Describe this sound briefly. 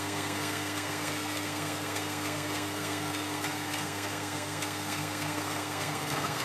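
Homemade wooden bandsaw driven by a reclaimed 2 hp electric mulcher motor, running at speed with a steady low hum.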